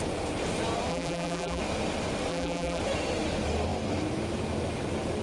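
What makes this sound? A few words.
bus engine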